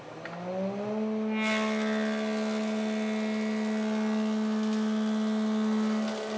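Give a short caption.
Thickness planer switched on with a click, its motor winding up to a steady hum.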